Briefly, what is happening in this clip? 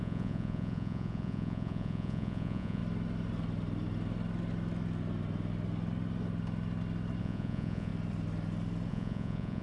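John Deere X380 riding mower's V-twin engine being started.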